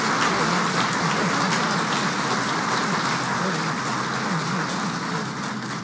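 Audience applauding: dense, even clapping that dies down near the end.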